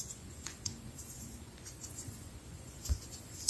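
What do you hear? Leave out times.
Fingers scraping and picking crumbly ground chocolate out of a meat grinder's barrel: faint scratching and rustling with scattered small clicks.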